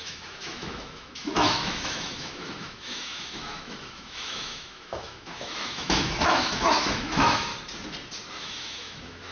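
Boxing gloves landing punches during heavyweight sparring: a sharp hit about a second in, then a flurry of hits around five and a half to seven seconds in, mixed with short vocal sounds.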